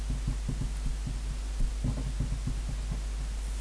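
Pen writing a short line of figures on a sheet of paper lying on a wooden desk, heard as a run of soft, dull, irregular taps. A steady low hum runs underneath.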